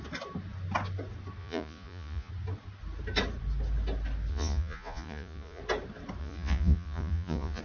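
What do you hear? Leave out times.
About a dozen sharp taps and knocks at irregular intervals over a low rumble.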